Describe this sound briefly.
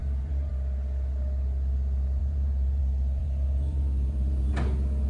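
Hitachi excavator's diesel engine running steadily under a digging load.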